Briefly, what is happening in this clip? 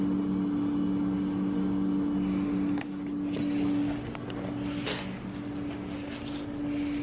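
A steady machine hum with two held low tones over background noise.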